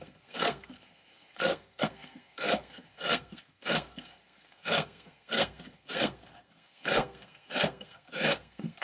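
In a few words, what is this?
knife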